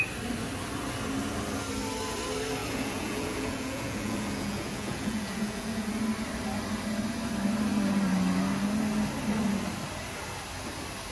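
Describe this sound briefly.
Tennant T7AMR robotic floor scrubber running as it drives itself, a steady hum of its motors and scrubbing brushes under general store noise.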